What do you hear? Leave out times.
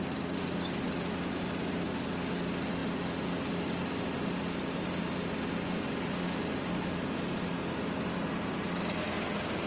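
John Deere diesel tractor engine running steadily, a loud even drone, as the loader tractor works a round bale into the tub grinder.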